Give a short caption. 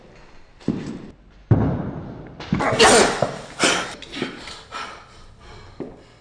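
A series of thuds and knocks.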